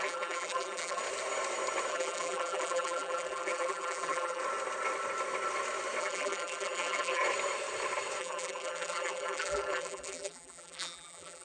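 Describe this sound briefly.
Husky Superwinch worm-drive winch drum spinning free in neutral as its cable is pulled off by hand.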